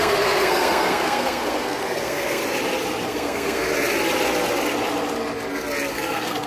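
A pack of NASCAR Cup stock cars at full race speed, their V8 engines running together in a loud drone. The engine notes fall in pitch as the cars sweep past, and a second falling sweep comes about three and a half seconds in.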